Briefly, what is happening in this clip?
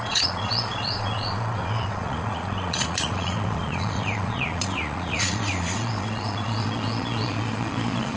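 Hand shovel digging into garden soil, giving scraping and a few sharp clicks. A bird sings repeated runs of quick down-slurred chirps, and a low steady hum runs underneath.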